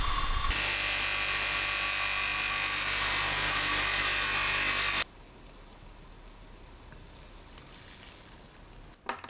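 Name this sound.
bench grinder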